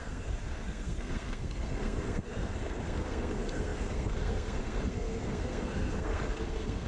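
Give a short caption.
Wind on the microphone and mountain bike tyres rumbling over a dirt forest singletrack, with the bike rattling.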